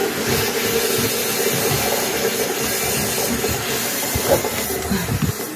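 A steady hiss.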